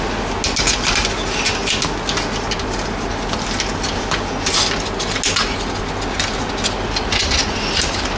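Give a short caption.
Plastic housing and small metal parts of a disassembled hair dryer being handled and fitted together: irregular clicks, taps and light clatter.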